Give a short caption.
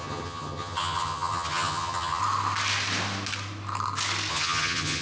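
Backgammon checkers clacking and sliding on a wooden board, with dice thrown onto the board: a long run of short sharp clicks and knocks. A steady low electrical hum runs underneath.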